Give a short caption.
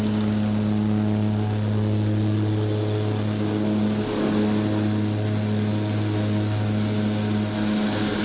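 Propeller airplane's engines and propellers droning steadily, heard from inside the cabin during takeoff and climb-out.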